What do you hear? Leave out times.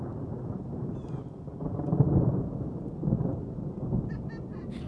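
Outdoor ambience.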